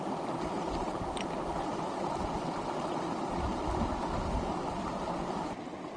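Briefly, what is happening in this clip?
Mountain stream running over rocks, a steady rush of water. Now and then a single sharp click, as flat stones are knocked together while being washed and stacked.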